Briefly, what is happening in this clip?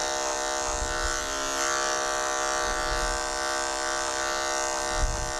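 Corded electric dog clipper running with a steady buzzing hum as it shaves through a matted Bichon Frise coat, with a few dull thumps from handling.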